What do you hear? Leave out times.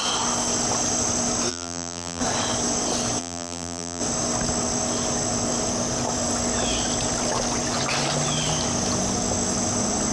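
A steady high insect drone, with a few short bird chirps now and then and light water splashing from a child swimming in a pool.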